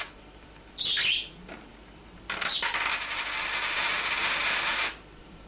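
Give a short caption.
Coins clattering and sliding across a hard tabletop as a pet budgerigar picks them off a stack with its beak and tosses them.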